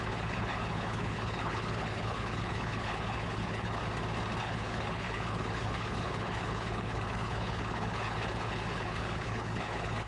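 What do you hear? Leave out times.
Powerscreen mobile screening plant running: a steady diesel engine hum under the broad, even noise of the screen and conveyors working.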